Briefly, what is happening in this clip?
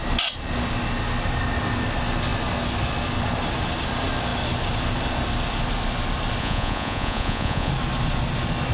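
A boat's engine running steadily under way, mixed with wind and water noise.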